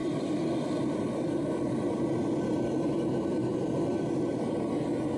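Homemade propane forge burner running with a blue gas flame: a loud, steady rushing noise that does not change.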